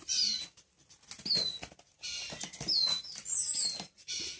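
Nestling birds giving short, high chirps that slide downward, about five in all, over rustling and light knocks from a bamboo basket of chicks on wood shavings being handled and set down.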